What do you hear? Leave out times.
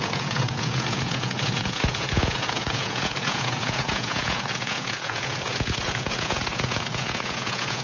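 Pyrotechnics crackling in a dense, continuous stream of small pops.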